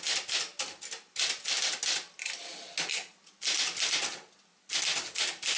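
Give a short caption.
1980 Brother Accord 10 manual portable typewriter being typed on at a fast, steady pace.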